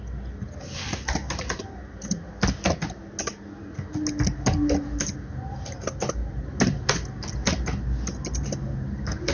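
Typing on a laptop keyboard: faint, irregular key clicks at an uneven pace, starting about half a second in.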